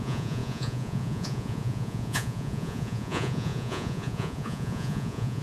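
Small crunches and clicks of a Tim Tam chocolate biscuit being bitten and handled, with one sharper click a little under two and a half seconds in, over a steady low hum.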